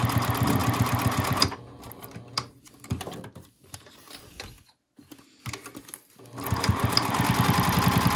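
Juki DU-1181N industrial walking-foot sewing machine stitching a seam in two runs of about two to three seconds each, a rapid even chatter of stitches. Between the runs there is a pause of about five seconds with only light handling clicks while the fabric is turned.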